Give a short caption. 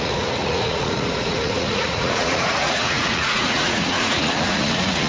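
Fighter jet's turbofan engines running at taxi power.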